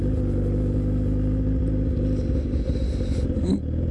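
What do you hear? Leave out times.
Honda CBR1000RR inline-four engine running at low revs while the bike rolls slowly.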